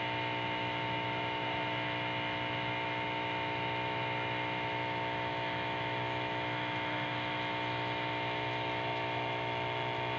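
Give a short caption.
Electric water pump running steadily, a bit noisy, with an even hum and whine that holds the same pitch throughout, as it pushes the mixed fertiliser solution out through the hose for watering.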